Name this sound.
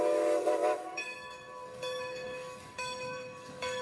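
steam locomotive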